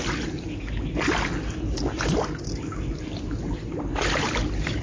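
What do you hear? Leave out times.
Water splashing and dripping in a few short splashes as a large carp, still strong, struggles in the shallows against a hand gripping it.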